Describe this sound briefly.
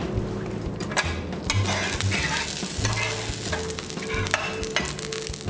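Metal spatula scraping across an electric griddle plate, spreading a thin film of vegetable oil that sizzles on the hot surface.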